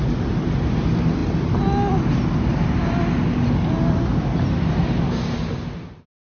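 Steady low rumble with an engine-like hum, typical of road traffic, with a few faint short high sounds, fading out to silence about six seconds in.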